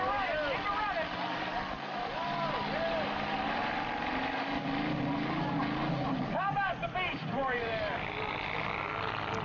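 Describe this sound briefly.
Mud-bog buggy's engine revving hard as it churns through a mud pit.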